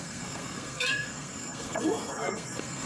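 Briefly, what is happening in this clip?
Scattered clinks and knocks of camp cookware being handled on a wooden table, as a stainless pot is taken out and set on a small gas stove, over steady cricket chirping.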